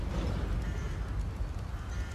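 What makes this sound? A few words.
ambience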